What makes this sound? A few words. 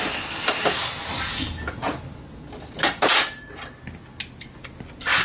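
gear puller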